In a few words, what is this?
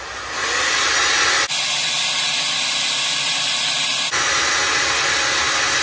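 heat gun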